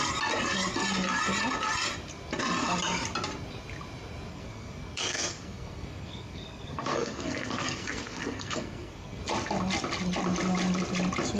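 A metal ladle scraping and clinking against the inside of an aluminium pressure cooker as boiled lentils are stirred, in several bursts of one to three seconds, with a single sharp clink about five seconds in. Near the end a wooden dal masher churns the wet lentils.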